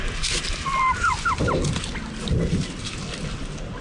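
Domestic turkeys calling: a quick run of about five short, high, bending notes about a second in, followed by two brief low sounds, over faint rustling.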